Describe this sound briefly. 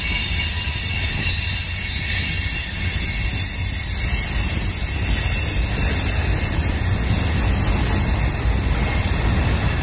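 Freight train cars rolling past.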